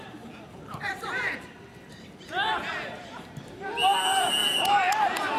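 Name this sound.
shouting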